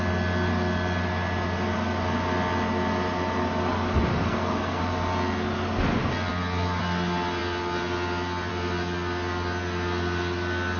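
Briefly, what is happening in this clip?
Stone CNC machining center's spindle running a grinding tool along the edge of a stone countertop slab, with water coolant.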